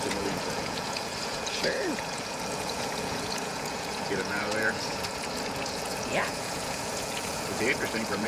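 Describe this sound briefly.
Pieces of carp deep-frying in a pot of hot oil over a propane burner, with a steady sizzle throughout.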